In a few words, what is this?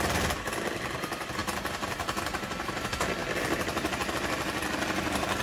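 hand mixer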